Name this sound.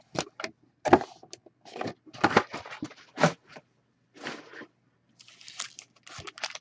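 plastic wrapper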